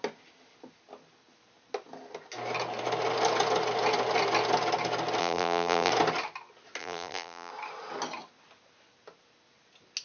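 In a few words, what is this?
sewing machine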